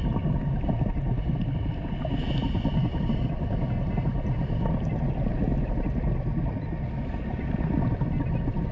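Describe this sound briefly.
Steady low underwater rumble picked up by a camera in a waterproof housing.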